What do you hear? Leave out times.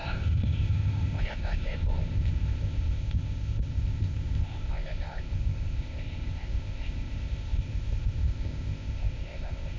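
Steady low rumble of wind buffeting the microphone, with faint distant voices and a few sharp thuds.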